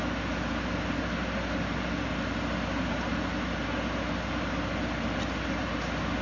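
Pratt & Whitney Canada PT6A-60A turboprop being motored on its starter for a compressor wash: a steady, loud machine drone with a deep hum underneath.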